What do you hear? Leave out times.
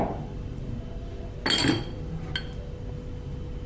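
Small glass prep bowls clinking as they are handled and set back among each other in a tray.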